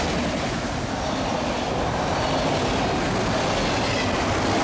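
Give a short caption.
A long freight train of loaded autorack cars rolling past at speed, a steady rumble of steel wheels on rail with a clickety-clack and faint, intermittent wheel squeal.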